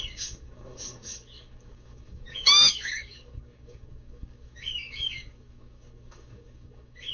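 Green-cheeked conure calling: one loud, harsh squawk about two and a half seconds in, with short paired chirps and scratchy high noises before and after it.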